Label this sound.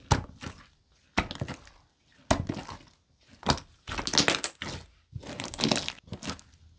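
slime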